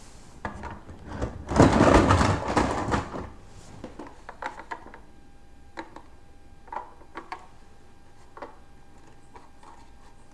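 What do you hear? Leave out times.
Plastic toy emergency vehicles clattering and knocking together in a cardboard box as they are handled.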